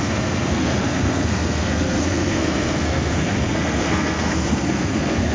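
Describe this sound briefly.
Freight cars of a mixed manifest train rolling past: a steady, unbroken noise of steel wheels running on the rails.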